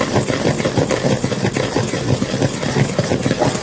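Electric kitchen mixer running steadily with a fast, even whirr, beating a cake mixture.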